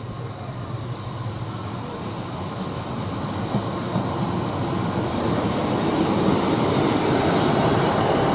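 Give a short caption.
Class 156 Super Sprinter diesel multiple unit approaching and running past, its engine and wheel noise growing steadily louder.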